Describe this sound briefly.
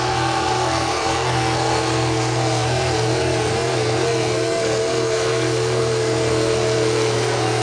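Modified gasoline 4x4 pickup's engine running hard at high revs through open hood stacks while pulling a weight sled.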